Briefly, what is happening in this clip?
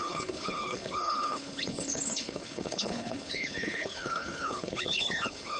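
Baby macaque crying: a run of short high-pitched whimpering calls that bend up and down.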